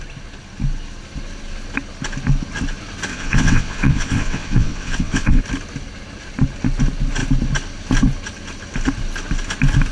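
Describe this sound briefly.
BMW R1150GS boxer-twin engine running at low speed, with frequent rattles and knocks as the motorcycle rides over a rocky dirt track.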